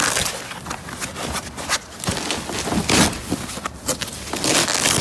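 Bubble wrap and foam packing rustling and crinkling as hands pull it away, with loud bursts at the start, about three seconds in and again near the end.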